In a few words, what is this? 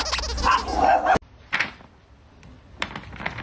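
dog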